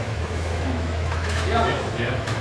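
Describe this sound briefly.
Indistinct talking among people in a room, with no clear single speaker, over a steady low hum.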